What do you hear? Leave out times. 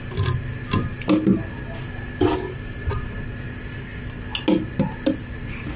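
A spoon scooping thick strawberry jam from a metal pot into a glass jar: irregular clinks and knocks of the spoon against the pot and the jar, over a faint steady hum.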